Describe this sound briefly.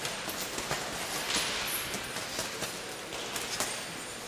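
Irregular slaps and thuds of boxing gloves and quick footwork over the hubbub of a busy boxing gym, with voices in the background.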